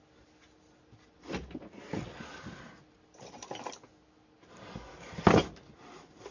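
Handling noises while a whetstone is being set up: several knocks and scraping rubs, with the sharpest knock a little before the end.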